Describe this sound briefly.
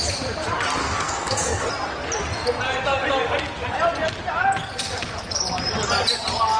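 Basketball game sounds in a reverberant sports hall: a basketball bouncing on the hardwood court as it is dribbled, under the voices of players and spectators calling out. Two brief high squeaks or whistles are heard.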